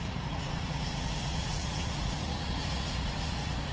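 Pressure washer's engine running steadily with a low, even pulsing, under the steady hiss of the rinse spray.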